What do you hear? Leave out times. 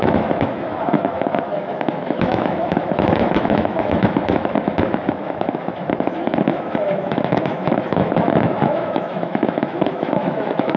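Fireworks display: a dense, continuous run of bangs and crackling pops, with no break.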